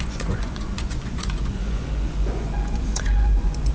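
Computer keyboard typing: irregular key clicks with short gaps, over a low steady hum.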